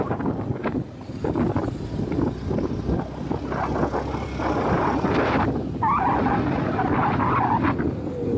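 Motorcycle engine running while riding, with wind rushing over the microphone.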